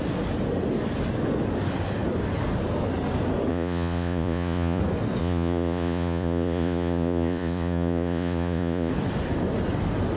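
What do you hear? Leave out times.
Double-stack intermodal freight train's well cars rolling past, a steady rumble with the wheels clicking rhythmically over rail joints.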